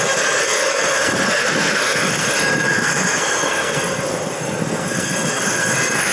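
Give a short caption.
Radio-controlled scale Lama helicopter in flight, its engine giving a steady high whine.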